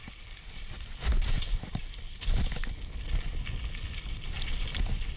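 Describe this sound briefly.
Mountain bike riding down a rocky dirt trail: tyres rumbling over stones and gravel and the bike rattling, with wind rushing over the chest-mounted camera's microphone.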